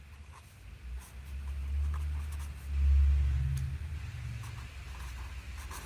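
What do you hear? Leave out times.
Marker pen writing on paper.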